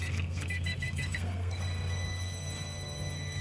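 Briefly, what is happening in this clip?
Handheld metal-detecting pinpointer sounding off on metal in the hole: a rapid stream of high chirping beeps.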